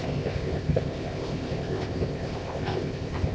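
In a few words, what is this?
freight train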